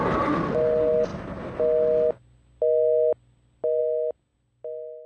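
Telephone busy signal: five beeps about a second apart, each a steady two-note tone lasting half a second, the last one shorter and fading. Background noise under the first two beeps cuts off suddenly after the second.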